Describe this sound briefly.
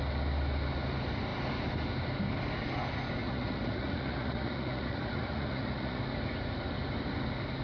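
Steady low engine drone, in keeping with the utility bucket truck's engine running to power the boom.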